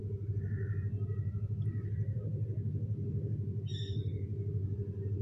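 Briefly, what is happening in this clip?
Steady low hum.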